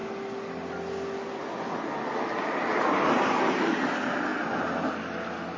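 A vehicle passing by: a rush of road noise that swells to its loudest about halfway through and then fades away, over a steady low hum.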